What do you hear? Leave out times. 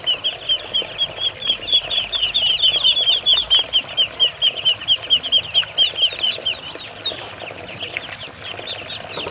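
A brood of muscovy ducklings peeping without a break.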